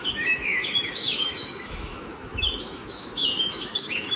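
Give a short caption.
Wild songbirds singing in a dense chorus of short, high chirps and phrases that overlap throughout, over a faint steady outdoor background.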